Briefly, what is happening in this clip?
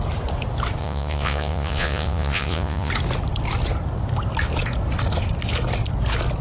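A lion lapping water from a tub.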